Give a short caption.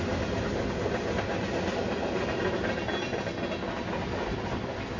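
Freight train of covered hopper cars rolling steadily past at close range: a continuous rumble of steel wheels on rail with rapid, even clicking over the track.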